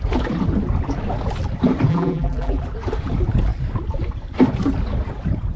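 Wind buffeting the microphone and sea water lapping and slapping against the hull of a small outrigger boat, with irregular knocks.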